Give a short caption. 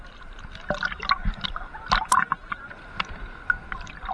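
Seawater sloshing and splashing against a waterproof action camera bobbing at the surface, with gurgles and sharp clicks and pops as waves wash over the housing.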